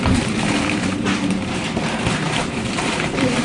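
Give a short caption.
Thin white plastic carrier bag rustling and crinkling continuously as its knotted handles are worked loose by hand.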